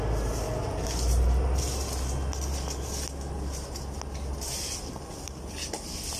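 Someone walking through dense leafy plants: faint rustling and scattered light clicks of leaves and footsteps, over a low rumble that fades over the first few seconds.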